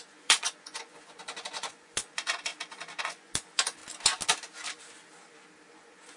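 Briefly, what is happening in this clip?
Irregular clicks, taps and light metallic clatter from hands working on the back of a flat-panel TV: handling screws, circuit boards and the metal chassis during disassembly.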